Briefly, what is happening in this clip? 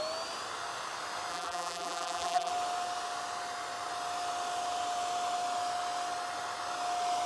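Asian Paints TruCare handheld electric paint sprayer running as it sprays paint: a steady high motor whine over the hiss of the spray.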